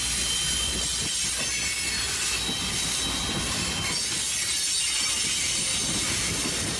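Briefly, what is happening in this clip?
LORAM rail grinder train passing at close range: a steady low rumble of its diesel power cars and wheels on the rail, under a dense hiss and a steady high-pitched whine.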